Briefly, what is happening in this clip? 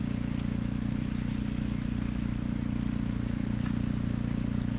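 A small engine running steadily at an even speed, a low hum with a fast regular pulse, with a few faint ticks over it.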